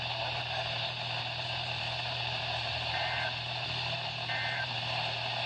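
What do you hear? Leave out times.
NOAA weather radio receiver hissing with reception static and a low hum.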